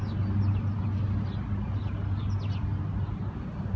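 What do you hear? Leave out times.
Outdoor ambience.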